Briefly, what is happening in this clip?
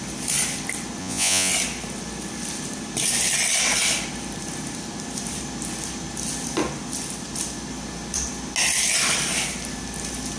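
A fork clinking and scraping against a mixing bowl while shredded cabbage is tossed with flour and egg, with a rustle of the shredded cabbage. There are a few separate sharp clinks.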